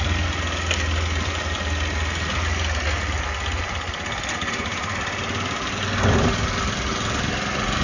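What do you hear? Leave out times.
Riding on a motorcycle: a heavy wind rumble on the microphone that comes and goes, over a small engine running, with voices talking now and then.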